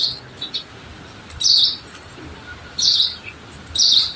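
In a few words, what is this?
bird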